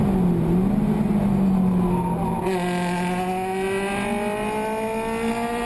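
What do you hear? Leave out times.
Scion FR-S race car's 2.0-litre flat-four engine at racing revs, heard from inside the cockpit.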